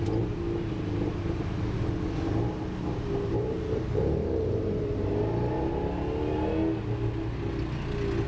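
Tuk-tuk's small engine running loudly beneath the open passenger cabin, its pitch rising and falling as it speeds up and eases off in traffic between about three and a half and six and a half seconds in. Road and traffic noise runs under it.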